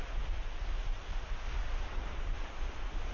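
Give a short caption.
Wind-driven waves breaking along a lake shore.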